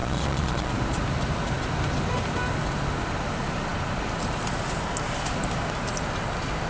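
Steady engine and road noise of a car being driven through city traffic, heard from inside the cabin as a low, even rumble.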